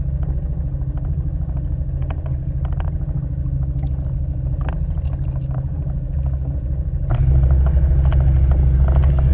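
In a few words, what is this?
outboard motor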